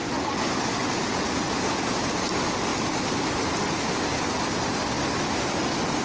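Rushing water of a shallow, rocky mountain river tumbling over boulders and stones: a steady, even rush.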